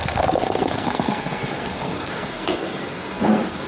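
Soda poured from a can onto a laptop's keyboard, splashing and fizzing with dense crackle in the first second or so, then settling into a steady hiss.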